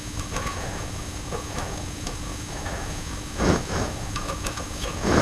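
Light metallic clicks and taps as set screws are loosened with a hex key and a steel boring bar is handled in a hollowing system's tool holder, with a couple of sharper knocks about three and a half seconds in and near the end. A steady low hum runs underneath.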